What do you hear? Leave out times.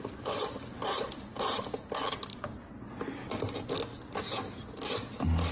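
Transmission pan bolts being run in by hand with a nut driver.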